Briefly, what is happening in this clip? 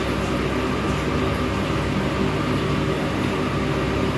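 Steady mechanical hum of a small motor or fan running, several steady tones over a hiss, at an even level with no breaks.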